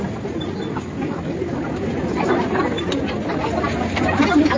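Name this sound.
crowd murmur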